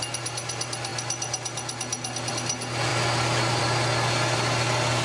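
Metal lathe taking a light facing cut with a carbide tool on a cast-iron live-steam locomotive wheel. A steady motor hum runs under cutting noise that pulses several times a second at first, then turns continuous and louder about two and a half seconds in, and the lathe shuts off near the end. The cut cleans up the face only partly, because the wheel runs a little out of true.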